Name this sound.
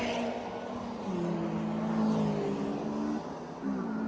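race car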